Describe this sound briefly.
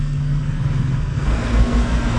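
Off-road vehicles, Jeeps and a Toyota 4Runner, crawling one after another over a rocky trail in low gear.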